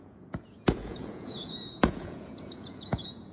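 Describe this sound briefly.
Consumer fireworks finale: mortar-fired canister and ball shells launching and bursting in rapid succession, a dense, uneven string of sharp bangs. Several high whistles falling in pitch are mixed in.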